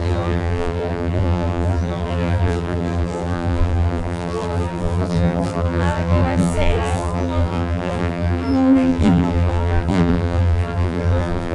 neoscenes: pancake breakfast cleaning up